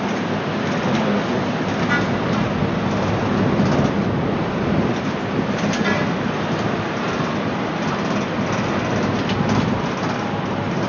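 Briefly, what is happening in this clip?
Riding noise inside a moving cable-car gondola on the Ngong Ping 360 line: a steady rushing noise.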